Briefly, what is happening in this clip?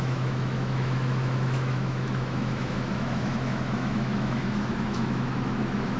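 Steady low hum of refrigeration machinery in a walk-in dairy cooler, with a few light clicks of egg cartons being handled.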